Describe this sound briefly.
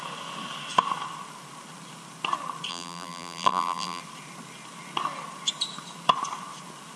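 Tennis balls struck by rackets in a baseline rally.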